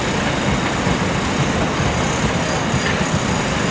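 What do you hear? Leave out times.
A train in a railway station, running with a steady low sound and hiss and no single sharp event standing out.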